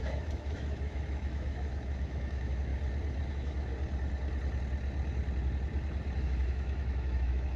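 Plate compactor's small engine idling steadily with a low, even hum.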